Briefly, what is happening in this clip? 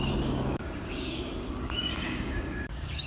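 Several forest birds calling.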